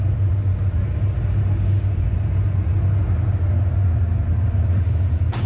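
Steady low rumble of engines and busy street traffic, with a single sharp knock near the end.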